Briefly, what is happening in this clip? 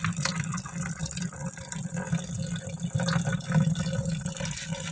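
Water sloshing and splashing in a plastic bucket as hands press and work a mat of sugar-palm fibre down into the shallow water at its bottom, with some dripping.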